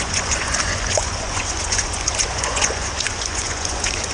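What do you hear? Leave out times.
Shallow rocky creek running steadily over stones, a continuous hiss of water, with scattered light clicks and knocks over it.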